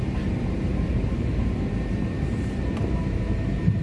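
Steady low rumble of an Airbus A380's cabin while the aircraft stands on the apron, with a faint steady high whine over it.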